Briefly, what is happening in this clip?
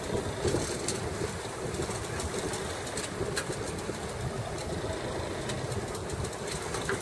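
Fishing boat's engine running steadily under sea and wind noise.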